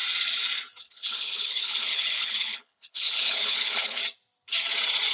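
Bowl gouge taking a roughing cut on the outside of a wooden bowl blank spinning on a lathe at about 1,000 rpm: a loud scraping of the cutting edge through the wood. The cut comes in four passes broken by short pauses, about a second, three seconds and four and a half seconds in.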